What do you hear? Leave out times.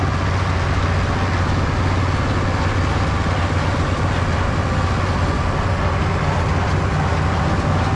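Allis-Chalmers 200 tractor engine running steadily while it powers a New Idea square baler picking up and baling a windrow of hay.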